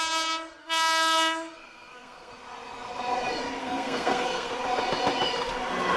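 A train's horn sounds two short blasts, then the train passes close by. Its running noise and wheel clatter build up to a heavy rumble, loudest near the end.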